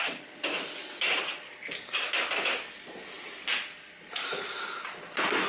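A few light knocks and rustles, spaced about a second apart, with a louder one near the end: handling noise around a workbench.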